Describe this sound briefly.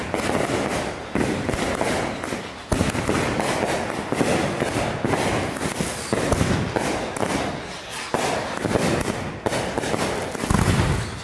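Fireworks going off nonstop: a dense, unbroken string of sharp bangs, pops and crackles, with no pause.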